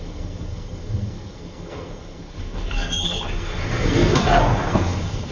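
Schindler 3300 elevator's sliding doors moving: a low hum, then a brief high squeak about halfway through, then a rising rush of door travel that is loudest near the end.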